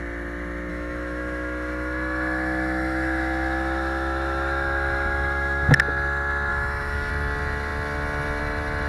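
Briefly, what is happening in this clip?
Motorboat engine running at speed.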